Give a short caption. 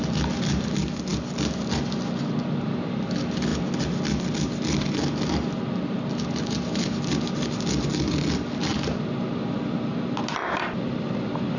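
A kitchen knife cuts kernels off an ear of cooked corn on a plastic cutting board in quick repeated scraping strokes.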